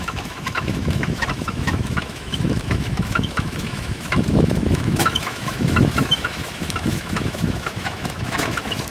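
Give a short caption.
Miniature horse pulling a two-wheeled cart over grass: the cart and harness give off a steady patter of small rattles and creaks as it rolls.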